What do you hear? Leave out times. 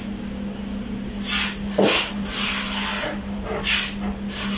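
Gloved hands mixing and rubbing flour into feteer dough on a wooden board: a series of soft brushing swishes.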